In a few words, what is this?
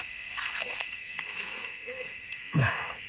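frog chorus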